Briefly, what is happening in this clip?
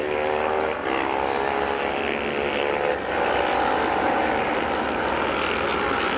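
Several racing motorcycle engines running hard at high revs, their pitch climbing through the gears and dropping on downshifts as the pack laps the road course. The sound is a steady blend of overlapping engine notes.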